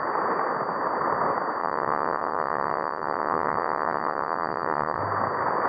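Studio audience applauding steadily, heard through the muffled, narrow sound of an old transcription-disc recording, with a faint steady high whine.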